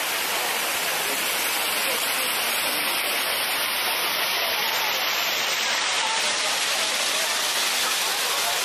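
Steady rushing of water falling over a small stream cascade: an even hiss with no breaks.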